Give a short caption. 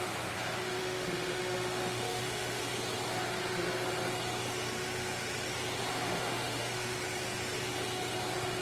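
Sanitaire SC5815A commercial upright vacuum cleaner running steadily with a constant motor hum and whine, pushed back and forth over carpet; the level swells and eases slightly with the strokes.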